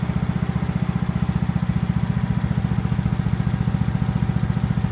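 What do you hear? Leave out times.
Engine of a Norwood portable bandsaw mill running steadily.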